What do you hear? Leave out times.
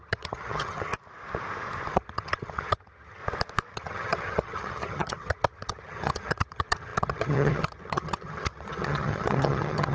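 Heavy rain pattering hard and unevenly, with frequent sudden dips in loudness.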